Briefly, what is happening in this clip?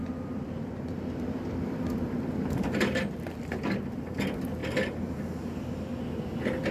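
Crawler excavator's diesel engine running steadily under load, with frequent sharp cracks and knocks as it tears out brush and stumps.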